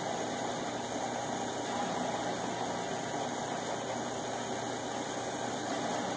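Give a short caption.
Band saw running steadily, its motor giving a low hum.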